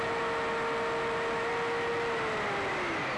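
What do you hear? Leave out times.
Radio-controlled model aircraft's motor heard from its own onboard camera, under heavy wind rush over the microphone.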